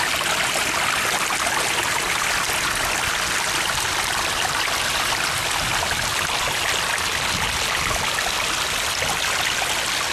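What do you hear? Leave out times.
Glacial meltwater stream running over rock, a steady, even rush of water.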